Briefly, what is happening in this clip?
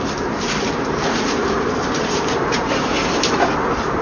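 A pigeon cooing over a steady outdoor background hum, with a few light clicks and knocks from equipment being handled.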